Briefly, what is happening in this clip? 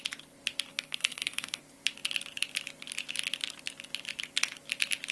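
Typing on a Cub65 custom mechanical keyboard: quick runs of keystrokes in bursts with brief pauses between them, over a faint steady hum.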